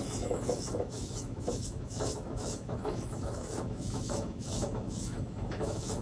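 Safety razor scraping stubble on the neck in short, faint, scratchy strokes.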